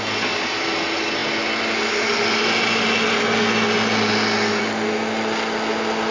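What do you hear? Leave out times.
1999 Kirby G5 upright vacuum cleaner running on carpet, its motor hum and airflow swelling and dipping as it is pushed back and forth.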